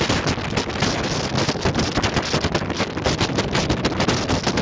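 Strong wind buffeting the microphone: a loud, rough rumble that flutters rapidly without letting up.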